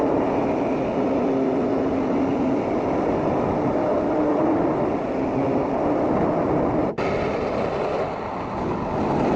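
Handheld power tool cutting through the sheet-metal roof of an old pickup cab, running steadily. The sound breaks off for an instant about six and a half seconds in.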